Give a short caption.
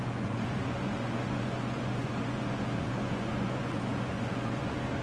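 Steady hum and rushing air of commercial kitchen fans.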